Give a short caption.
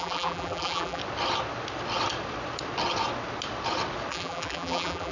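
Steel hand file rasping across a round aluminium bar clamped in a vise, in faint, quick, repeated strokes.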